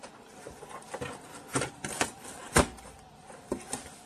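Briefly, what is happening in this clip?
A cat gnawing and pawing at the torn edge of a cardboard box, the cardboard crunching and tearing in irregular flurries of short crackles.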